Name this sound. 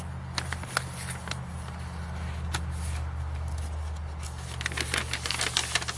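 paper packaging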